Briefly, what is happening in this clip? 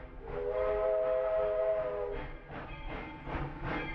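Steam locomotive V&T No. 25 sounding its chime whistle, three notes together.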